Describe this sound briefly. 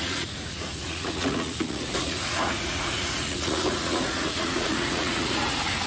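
A car-wash pressure-washer wand sprays a high-pressure jet of water onto chainsaw crankcase parts in a plastic crate, making a loud, steady hiss and spatter.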